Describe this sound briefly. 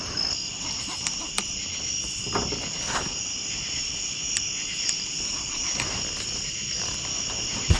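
Night insect chorus of crickets: a steady, high-pitched trilling in two pitch bands. A few knocks and rustles break in.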